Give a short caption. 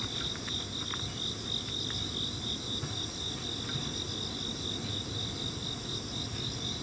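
Crickets chirping steadily.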